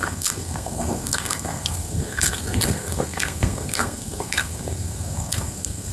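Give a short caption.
Close-miked chewing and mouth sounds of a person eating steamed momos and Maggi noodles: wet smacking and irregular sharp clicks throughout.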